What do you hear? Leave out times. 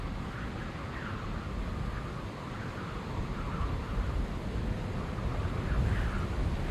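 Wind rumbling on the microphone in uneven gusts.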